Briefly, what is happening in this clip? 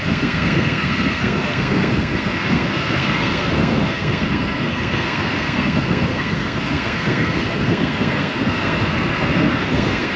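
Steady running noise of the Lucerne–Engelberg Express train under way: a continuous low rumble of wheels on the track, with a faint steady whine above it.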